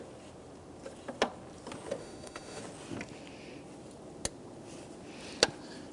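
Scattered light plastic clicks and taps from a hand fitting an electrical fan connector and its wiring harness clips, with a few sharper snaps among them.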